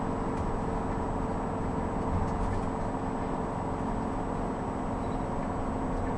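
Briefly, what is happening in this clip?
Steady road noise inside a moving RV's cab: engine and tyres running on wet pavement at about 40 mph, a low even rumble with a faint steady hum.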